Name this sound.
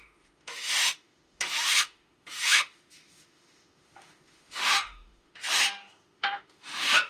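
whetstone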